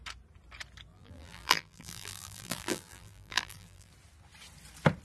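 Picture books being handled: a few sharp knocks, the loudest about one and a half seconds in and again near the end, with a brief rustle between them.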